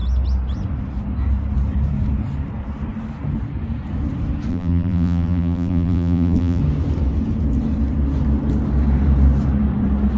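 Steady low rumble of motor traffic, with an engine hum that shifts in pitch partway through. A few short bird chirps come right at the start.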